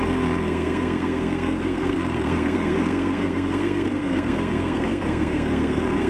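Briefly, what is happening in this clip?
Kawasaki KLR650 single-cylinder four-stroke engine of an off-road buggy running hard under way on a dirt track, its revs rising and falling with the throttle.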